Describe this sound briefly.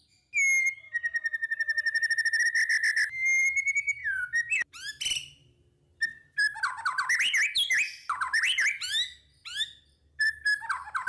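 White-rumped shama singing loudly in an unbroken run of varied phrases.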